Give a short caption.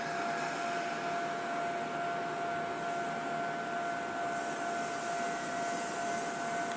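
Electric commuter train approaching a station platform at low speed, heard as a steady rumble with a thin, steady high tone throughout.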